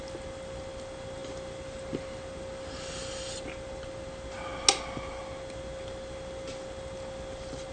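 Chopsticks working instant noodles in a Cup Noodle cup: a few light clicks, the loudest about four and a half seconds in, and a short breathy hiss around two and a half seconds in, over a steady faint high hum.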